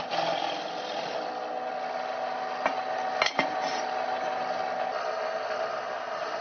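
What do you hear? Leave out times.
Drill press with a twist bit boring into a thick steel block: a steady, noisy cutting sound, loudest in two stretches.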